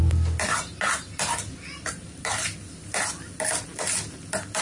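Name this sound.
spatula in pan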